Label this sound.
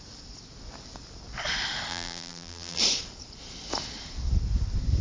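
sniff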